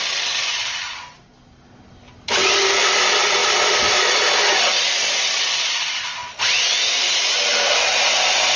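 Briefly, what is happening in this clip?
An SDK electric chainsaw's motor runs at full speed with its chain sawing through a wooden board.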